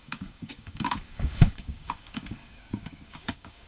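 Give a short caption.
Scattered clicks, knocks and rustling of handling and movement in a small room.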